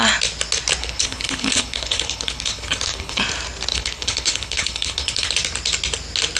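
Fast typing on a GTX300 gaming keyboard: a quick, irregular run of key clicks.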